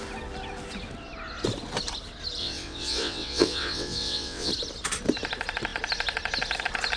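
Small birds chirping, with a few sharp single knocks, the loudest just before three and a half seconds in. From about four and a half seconds in comes a fast, even rattle.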